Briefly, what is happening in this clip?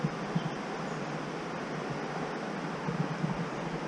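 Shallow creek water running over rounded stones, a steady even hiss.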